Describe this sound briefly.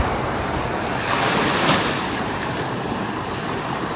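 Small waves breaking at the water's edge and washing up the sand.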